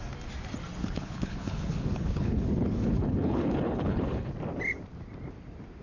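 Running footsteps thudding on grass close to the microphone, building up and then stopping about four and a half seconds in, with a short high shout just after.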